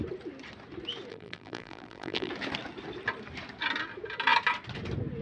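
Domestic pigeons cooing, low repeated calls, with scattered sharp taps and two brief louder, harsher sounds about two-thirds of the way through.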